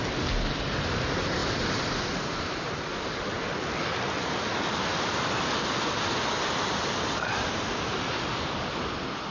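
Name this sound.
ocean surf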